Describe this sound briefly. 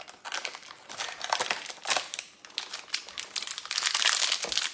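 Packaging of a blind-packed Disney Doorables figure being torn and crinkled open by hand.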